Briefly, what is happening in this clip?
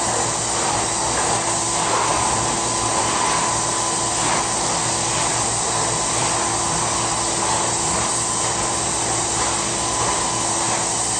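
Drum-type wet/dry vacuum cleaner running steadily, a loud motor whine with hiss, as its hose nozzle is worked over the floor.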